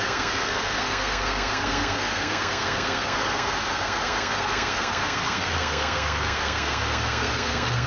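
Steady mechanical roar with no pauses. About five and a half seconds in, a deeper low engine-like rumble joins it and stays to the end, typical of a motor vehicle running near the street side of the shop.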